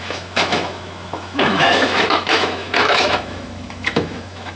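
A handful of faint knocks and rustles of handling as a plastic milk bottle is picked up.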